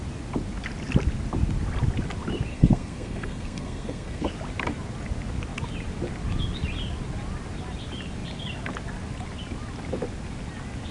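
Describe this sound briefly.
Kayak moving across a lake: paddle dipping and splashing in the water over a steady hiss of wind and water, with scattered sharp knocks and splashes.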